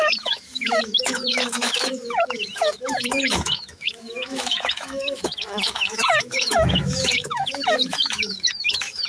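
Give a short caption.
Francolin chicks peeping in rapid short, high calls while they peck and scratch at soil and feed, with many small pecking taps.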